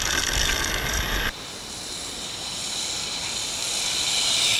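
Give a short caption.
Drift trike riding on asphalt: a steady rattling, scraping roll of its hard rear wheels with a low rumble.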